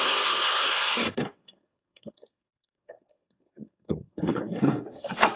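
A cordless drill fitted with an extension bar runs steadily with a high whine as it backs a screw out of a wooden crate, then stops about a second in. Later comes a short run of knocks and rattles as the wooden crate is handled.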